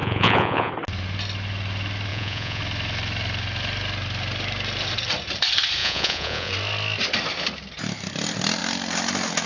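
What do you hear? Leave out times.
Quad bike (ATV) engines revving hard under load in a string of short clips that cut abruptly one into the next.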